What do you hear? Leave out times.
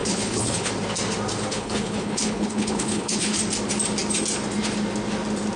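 Cats' claws tapping and scratching at a window sill and blinds.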